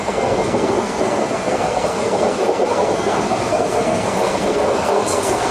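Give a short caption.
MTR East Rail SP1900 electric train pulling away from the platform. Its traction motors whine.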